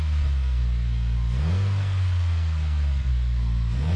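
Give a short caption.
2016 Subaru WRX's turbocharged flat-four idling through a stock header, Cobb catted J-pipe and Subaru STI/SPT cat-back exhaust.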